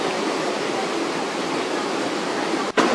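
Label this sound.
stream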